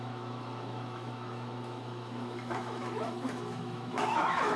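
Electric juicer motor running with a steady hum while fruit is pushed down the feed chute with the plunger. About four seconds in comes a louder burst of grinding as the fruit is crushed.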